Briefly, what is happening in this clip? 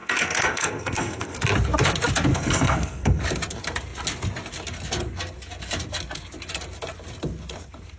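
Chickens moving about in a wood-and-wire chicken tractor.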